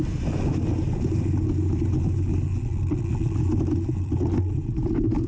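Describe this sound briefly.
Mountain bike rolling down rough, leaf-covered forest singletrack, heard from a camera on the handlebars. There is a loud, steady low rumble of wind on the microphone and tyre and frame vibration, with many small rattles and knocks.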